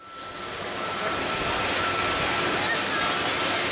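Outdoor shipyard machinery noise during a heavy gantry-crane lift: a steady, even rumble and hiss with a continuous high tone running through it. The sound fades in just after the start.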